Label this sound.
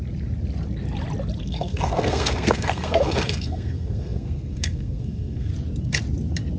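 water splashing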